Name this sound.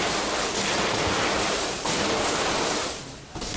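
packing peanuts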